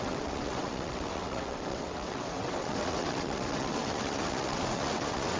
Bourg-l'Évêque - La Touche - Moulin du Comte, Rennes, France - Ecluse du canal
De temps à autre, l'écluse est ouverte de telle manière qu'elle fait le bruit de la marée.
From time to time, the lock is opened in such a way that it sounds like the flow and ebb of the tide.